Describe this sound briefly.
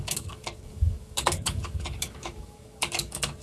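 Typing on a computer keyboard: quick key clicks in short bursts with brief pauses.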